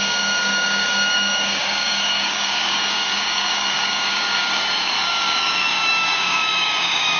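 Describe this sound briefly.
Several vacuum cleaner motors wired in parallel off a Variac run together, giving a chord of high whines at different pitches.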